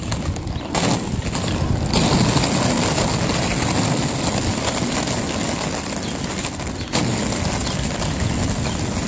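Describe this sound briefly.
Chaya SneekrSkate roller skates' outdoor wheels rolling over rough asphalt, a steady little rumble.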